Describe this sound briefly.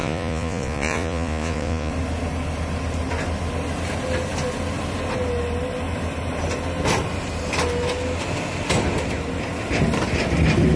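JCB 205 excavator's diesel engine running steadily.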